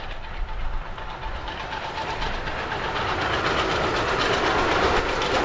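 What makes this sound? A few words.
steam train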